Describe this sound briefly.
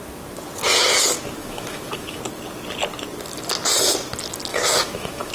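Close-miked eating of kimchi angel hair pasta: a steady run of soft, wet chewing and mouth clicks, with about six louder short slurps of noodles spread through it.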